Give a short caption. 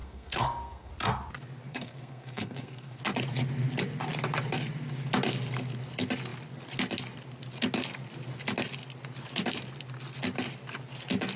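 Hands poking, pressing and stretching a blob of light blue slime, making sticky wet pops and crackles one after another.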